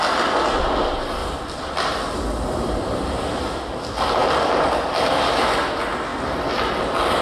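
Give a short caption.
Amplified harsh noise from contact-miked objects.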